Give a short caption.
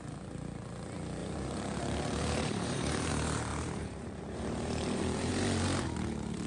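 Small go-kart engines running as karts race around a dirt track, the engine note rising and falling as they accelerate, slow for corners and pass by.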